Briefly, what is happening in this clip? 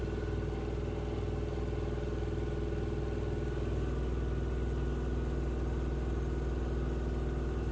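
Miele front-loading washing machine running, its drum turning with a steady mechanical hum and a thin high whine.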